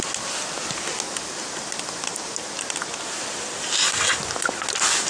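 Sparse light clicks and crackles, with a soft pouring sound about three and a half seconds in as egg batter is poured from a plastic bottle into a plate.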